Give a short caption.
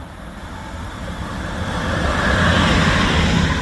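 A lone locomotive passing at speed.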